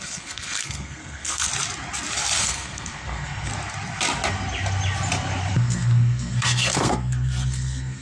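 Metal cooking pots and a steamer knocking and clinking as they are lifted and handled: several separate knocks, the loudest about six and a half seconds in, with a low steady hum underneath in the second half.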